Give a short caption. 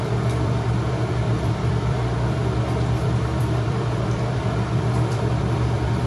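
A steady low mechanical hum, with faint scattered ticks of a spatula stirring mask paste in a small mixing bowl.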